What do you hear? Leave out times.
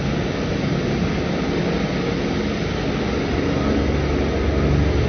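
2005 Istobal M12+ rollover car wash in its 80-bar contour high-pressure stage: a steady hiss of water jets over a low machine hum.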